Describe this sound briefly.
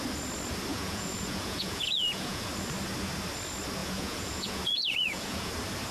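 Wedge-tailed grass-finch singing.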